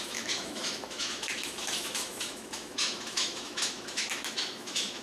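Scattered light clicks and soft rustles, several a second, over a faint room hum.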